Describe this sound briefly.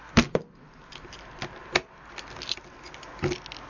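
Keys jangling and clicking at a caravan's door lock, among a run of sharp clicks and knocks.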